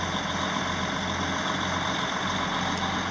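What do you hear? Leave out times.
Log truck's diesel engine running steadily while the truck is unloaded.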